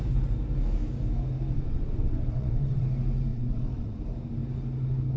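Passenger lift car descending between floors: a steady low hum and rumble of the car in travel, easing slightly after about four seconds.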